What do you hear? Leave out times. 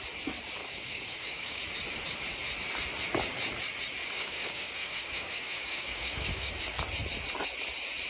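Cicadas droning in a steady high-pitched chorus over the faint rush of a babbling stream.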